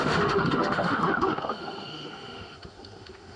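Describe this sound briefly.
Underwater scuba breathing through a regulator.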